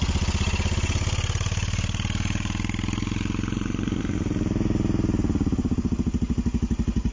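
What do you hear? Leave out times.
Yamaha motorcycle engine of a homebuilt reverse trike running under way.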